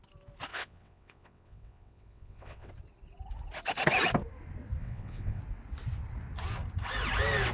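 Cordless drill-driver running in several short bursts, driving screws through a batten into wooden fence slats; one burst about halfway through and three more close together near the end, the motor's whine rising and falling. Light knocks of wood being handled come before.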